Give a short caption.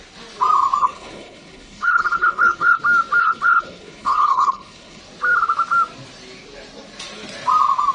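Local Indonesian zebra dove (perkutut) singing in its cage.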